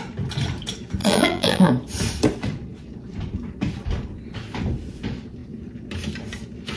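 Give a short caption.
Kitchen handling noises.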